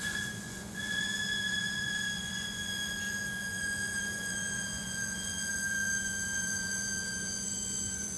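An overcharged D-cell battery whistling as it vents gas: one long, high, steady whistle that slowly sinks in pitch, with a brief break about half a second in. A steady low electrical hum runs beneath.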